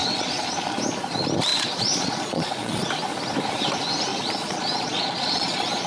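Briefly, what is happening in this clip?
Many small birds chirping in quick, overlapping high notes without a break, over a faint steady hum.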